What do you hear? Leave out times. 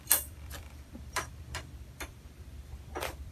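Metal grow-tent frame poles clinking and knocking as they are fitted into the corner connectors, in many short sharp strikes.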